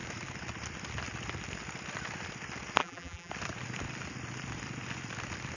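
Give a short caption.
Steady high-pitched chorus of night insects, with scattered clicks and rustling as a tent and its poles are handled.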